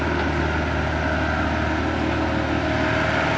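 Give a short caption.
Diesel engine of a Caterpillar E70 hydraulic excavator running steadily while it digs and loads soil into a dump truck.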